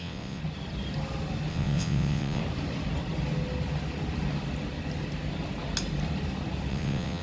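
Metal spoon and wooden chopsticks working through a ceramic bowl of pho noodles, with two sharp clinks against the bowl, about one and a half seconds in and about five and a half seconds in, over a steady low hum.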